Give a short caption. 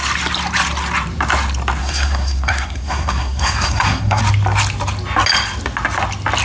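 Spoon stirring a garlic marinade in a shallow tray: liquid sloshing, with frequent small clicks and scrapes of the spoon against the tray.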